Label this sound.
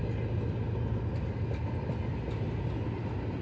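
diesel train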